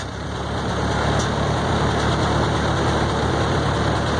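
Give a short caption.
Old tractor engine running steadily at idle.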